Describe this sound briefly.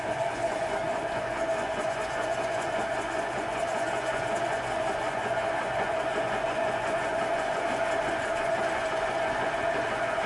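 Huxtable hot air engine (a small Stirling-type engine with a 1-inch bore and stroke, ball-bearing crankshaft and cast-iron flywheel) running steadily under its gas burner. It makes a fast, even mechanical whirr and clatter from piston, crank and flywheel.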